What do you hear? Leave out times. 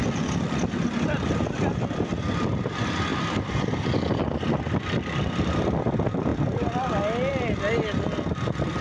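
Steady road traffic passing close by.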